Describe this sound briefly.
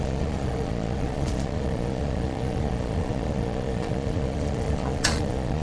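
Steady machinery drone of a food truck's kitchen equipment, with a constant hum over a low rumble.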